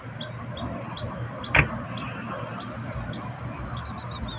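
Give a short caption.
A small bird chirping: a long run of short, high notes repeated at an even pace.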